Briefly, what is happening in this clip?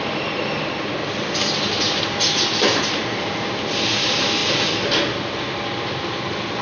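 Automatic paper-to-greyboard gluing machine running: a steady mechanical drone with a constant thin whine.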